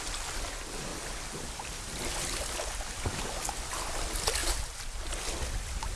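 Strong wind buffeting the microphone, with choppy water slapping and splashing around a kayak as it is paddled.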